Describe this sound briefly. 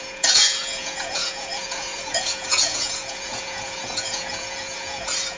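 Wire whisk stirring cream cheese and milk in a stainless steel bowl, its wires scraping and clinking against the metal in quick irregular strokes.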